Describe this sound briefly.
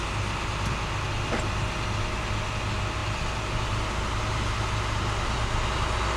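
Inside a large truck's cab while driving on wet pavement: a steady low engine drone under tyre and road noise.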